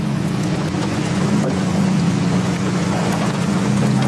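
A steady hiss of rain and wind over an engine idling with a low, even hum that shifts slightly in pitch about four seconds in.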